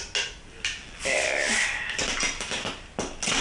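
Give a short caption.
Package being closed up by hand: rustling with a series of sharp clicks and taps at uneven intervals.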